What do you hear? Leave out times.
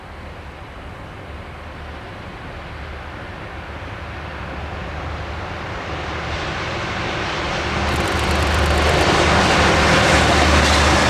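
Freight train hauled by two DD51 diesel-hydraulic locomotives approaching and passing.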